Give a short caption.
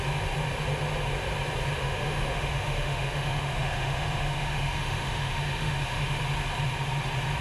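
Steady cockpit noise of a fighter jet in flight, heard inside the cockpit: a constant rumble and rush of engine and airflow with several steady whining tones on top, unchanging throughout.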